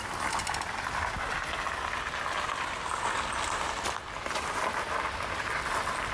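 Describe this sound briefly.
Gravel crunching under the knobby tyres of an off-road wheelchair, mixed with footsteps on the gravel path, a steady run of small crackles and clicks with a low rumble beneath.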